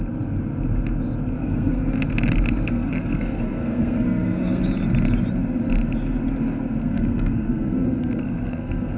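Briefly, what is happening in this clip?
Vauxhall Astra VXR's turbocharged 2.0-litre four-cylinder engine running at speed on track, heard from inside the cabin over tyre and road noise.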